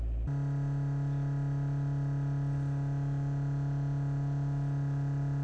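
Volkswagen Golf IV 1.9 TDI four-cylinder diesel engine, warmed up, changing abruptly about half a second in from a low idle to a steady drone held at raised revs, around 2000 rpm.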